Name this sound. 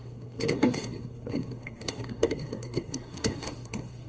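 strain relief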